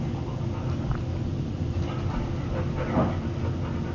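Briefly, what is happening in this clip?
Two dogs, a Grand Basset Griffon Vendéen and a larger dog, play-wrestling on carpet: panting and scuffling, with short scattered knocks and scrapes.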